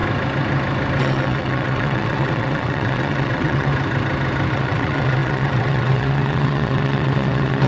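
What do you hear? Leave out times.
Case CX300D excavator's diesel engine idling steadily, with three faint clicks spread through.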